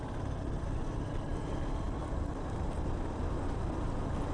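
Hero Xtreme 160R motorcycle on the move: a steady, loud low rumble of wind buffeting the helmet microphone together with engine and road noise.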